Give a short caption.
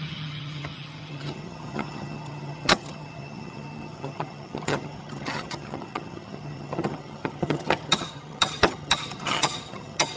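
Pressure washer running with a steady hum under the hiss of its spray on a cedar shake roof.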